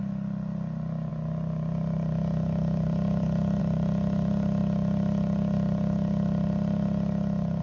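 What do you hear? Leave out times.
Ferrari F430's V8 idling steadily through its twin pairs of exhaust tips just after start-up.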